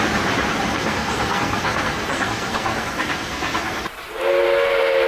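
Rumble and clickety-clack of a passing steam train, dying away. Then, about four seconds in, the Baldwin-built 59 class steam locomotive 5917 sounds its whistle, one chord of several notes held for about a second.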